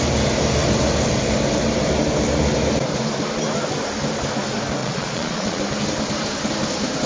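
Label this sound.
turboprop aircraft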